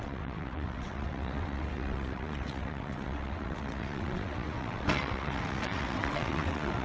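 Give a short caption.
City street traffic noise: a steady rumble of cars passing along the road.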